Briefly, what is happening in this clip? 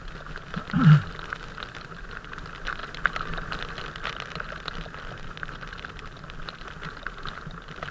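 Raindrops pattering on a moving camera's housing over the steady hiss of tyres on a wet road.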